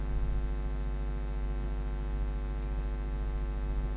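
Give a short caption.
Steady electrical mains hum with a buzzing stack of overtones, unchanging throughout.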